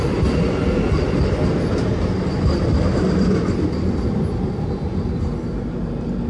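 Rail noise heard from an open coach door as a Vande Bharat Express train runs past close alongside on the adjacent track: a steady rumble of steel wheels on rails with a hiss of air, slowly easing off as the passing train moves away.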